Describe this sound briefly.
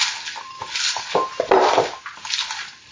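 Hands squeezing and massaging oiled, chopped kale in a glass bowl: soft repeated scrunching and rustling of the leaves in a steady rhythm.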